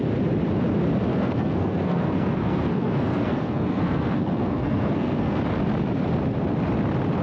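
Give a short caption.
Steady wind buffeting the microphone on the deck of a moving river cruise ship, a loud rush heavy in the low end, with the low rumble of the ship and the choppy water beneath it.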